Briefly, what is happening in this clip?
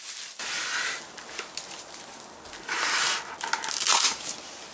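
Thin wrapping material, such as kitchen paper or film, crinkling and tearing in irregular bursts during kitchen preparation.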